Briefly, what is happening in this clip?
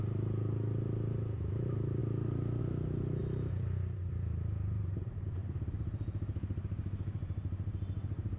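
Yamaha XSR155's single-cylinder four-stroke engine running through an aftermarket Akrapovic-replica exhaust, heard from a camera mounted on the moving bike.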